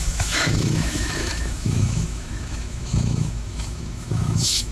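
Domestic cat purring while being petted, the purr swelling and fading about once a second with its breathing. Short rustles of a hand rubbing its fur come near the start and about four and a half seconds in.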